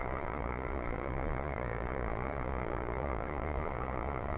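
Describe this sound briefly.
A model freight train rolling steadily along its track against the constant rumble and hiss of a large exhibition hall. No single event stands out.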